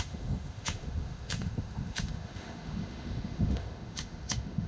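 Hammer striking a length of 7¼-inch gauge rail laid over a wooden sleeper to bend it into a sharper curve: about six sharp blows, four evenly spaced, a pause, then two quick ones near the end.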